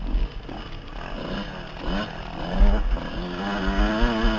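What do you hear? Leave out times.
Dirt bike engine heard close from the rider's helmet camera, revving up and down constantly under hard throttle on a rough hill climb.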